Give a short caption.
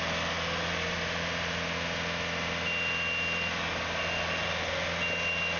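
John Deere 110 backhoe loader's diesel engine running steadily as the machine works its loader bucket and moves about.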